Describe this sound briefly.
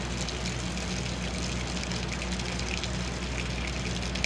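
Heavy rain falling steadily, with many small drop ticks against the window glass, over a steady low hum.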